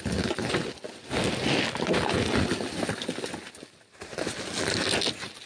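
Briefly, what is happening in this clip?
Irregular scraping and rustling as a person squeezes down a narrow rocky hole, body and clothing rubbing against dry dirt and rock.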